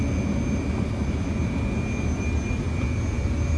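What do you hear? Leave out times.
Fokker 100 cockpit noise on approach: a steady low rumble of airflow and the jet engines.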